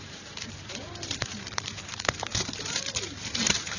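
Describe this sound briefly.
Thin plastic sheet crinkling and crackling under the legs of a pair of mating beetles.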